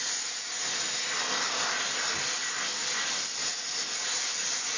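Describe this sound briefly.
Spray welding torch flame hissing steadily as it heats a cast iron cylinder head's combustion chamber to cherry red for spray welding. The hiss swells briefly several times.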